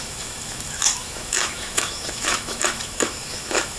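Close-up chewing of crunchy food, a crisp crunch with each bite, about two a second.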